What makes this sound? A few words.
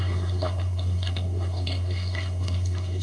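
chewing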